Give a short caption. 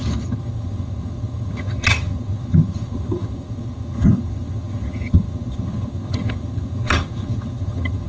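Irregular sharp plastic clicks and taps from a handheld clamp meter being handled.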